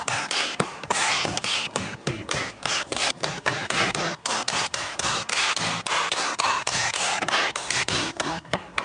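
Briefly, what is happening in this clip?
Plastic LEGO bricks clicking and snapping together as they are pressed into place, a rapid, continuous run of sharp clicks and taps.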